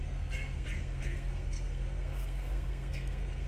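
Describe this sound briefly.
Birds calling: a few short down-slurred squawks and scattered quick chirps, over a steady low drone from a distant diesel locomotive on its approach.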